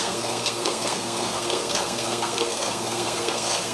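Small two-colour offset printing press running at a steady pace, its inking rollers turning, giving an even mechanical hum.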